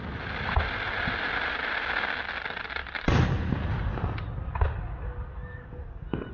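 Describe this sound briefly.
Aerial fireworks shells bursting.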